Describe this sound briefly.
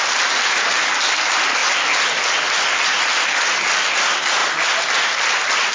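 A large concert audience applauding steadily.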